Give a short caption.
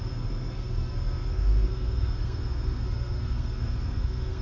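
Steady low rumble of room background noise with a faint, even high hum.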